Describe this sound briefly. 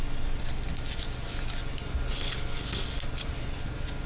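Baseball cards being handled on a table.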